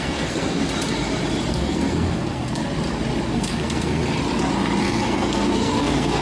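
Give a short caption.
Steady street background.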